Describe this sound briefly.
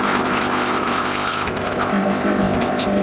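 Small metal lathe running while turning a steel rod: a steady machine hum with a few held tones.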